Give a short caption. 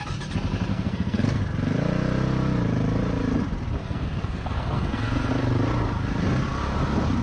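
Off-road motorcycle engine running as it rides a rocky trail, its pitch rising and falling with the throttle.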